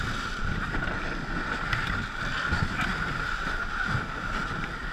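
Ice canoe's hull scraping steadily over snow as the crew runs pushing it, with irregular knocks and footfalls and wind on the microphone.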